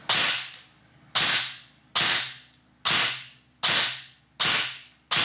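Electric airsoft rifle (ICS AEG) firing seven single semi-automatic shots, about one a second, each a sharp crack of the gearbox cycling that dies away quickly. The BBs are being fired through a chronograph for a muzzle-velocity test.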